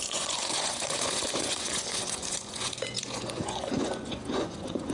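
Biting into a pistachio egg tart with a flaky croissant-pastry shell and chewing it, the crisp pastry layers crunching and crackling close to a clip-on microphone. The crunching is densest for the first few seconds, then thins to scattered crackles.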